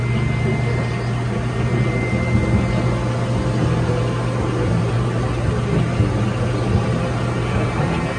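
Steady low hum of running aquarium equipment, pumps and fans, over an even background hiss, with a faint thin whine now and then.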